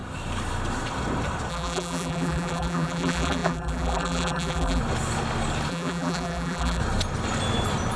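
Escort boat's engine running steadily, a low drone under a hiss of wind and water.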